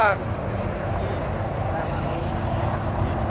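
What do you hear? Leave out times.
Drag racing car engines.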